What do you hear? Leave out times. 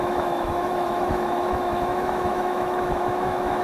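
Electric scooter motor whining at a steady pitch while cruising at constant speed, over wind noise on the microphone and rumble from the road.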